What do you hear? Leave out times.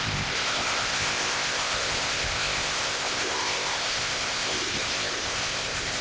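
Steady rush of water falling down a water-wall fountain into a pool, an even hiss that does not change.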